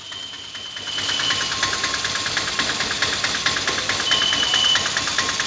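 A small engine idling nearby, with a steady rapid pulse that sets in about half a second in. Two brief high-pitched tones sound over it, one early and one later.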